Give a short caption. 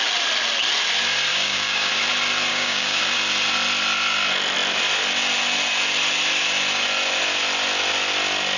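Corded Ryobi jigsaw running steadily, its reciprocating blade cutting a curved line through the solid wood of a dresser's base.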